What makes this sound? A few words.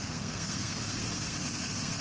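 vehicle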